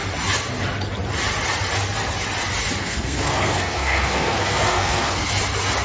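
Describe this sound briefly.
Metal lock parts clicking and clinking as a door lock and handle are handled and fitted into a steel security door, a run of small irregular ticks over steady background noise.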